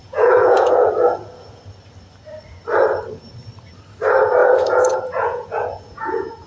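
Dogs in shelter kennels barking in bouts: a burst of barks just after the start, a single bark about three seconds in, then a quick run of barks from about four to six seconds.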